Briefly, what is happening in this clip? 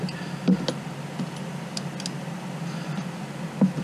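Scattered knocks and clicks of hand tools and cable being handled on a workbench: the heavy ratchet crimping tool and the coax are moved about and set down on the desk mat.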